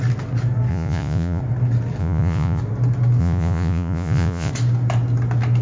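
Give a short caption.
Steady low mechanical hum.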